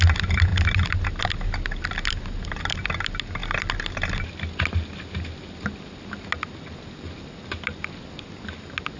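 Raindrops ticking irregularly on a waterproof action-camera housing. Wind rumbles low on the microphone and dies away about halfway through.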